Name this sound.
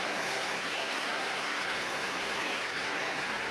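audience applause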